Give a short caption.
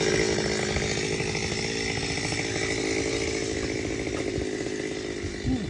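Two-stroke chainsaw running at idle.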